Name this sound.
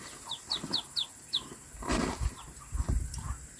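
hoe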